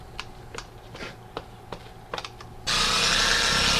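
A few light clicks, then about three seconds in a handheld electric orbital polisher switches on suddenly and runs steadily with a whirring hum, its pad working compound into the paint.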